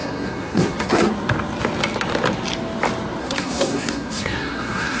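Scattered light clicks, taps and rustling of hands handling ingredients and utensils during cooking prep.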